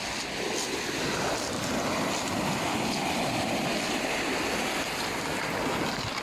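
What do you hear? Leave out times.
Black Sea waves breaking and washing up over a pebble beach.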